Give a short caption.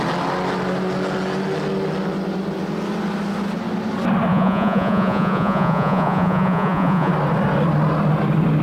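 Engines of several banger racing cars running hard around the oval in a steady, loud mixed drone.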